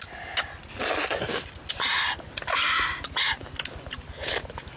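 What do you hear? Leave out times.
Eating clams.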